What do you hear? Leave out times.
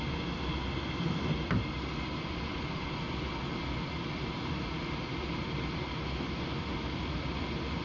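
Gas furnace's induced-draft motor starting and running steadily, with the pressure switch bypassed by a jumper wire during testing of a switch stuck closed.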